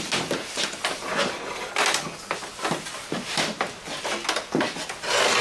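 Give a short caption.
Wooden go bars being sprung and wedged into place on a harpsichord soundboard, giving irregular sharp clicks and knocks of wood on wood.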